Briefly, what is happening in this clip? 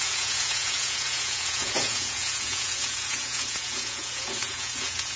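Onion, ginger and garlic paste sizzling in hot oil in a pan: a loud sizzle starts suddenly as the wet paste goes in and slowly eases off as it fries. A spatula scrapes and knocks against the pan now and then as the paste is stirred.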